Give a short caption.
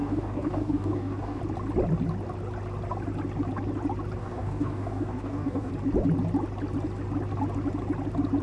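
Outdoor ambience with a faint hiss and a few short bird chirps.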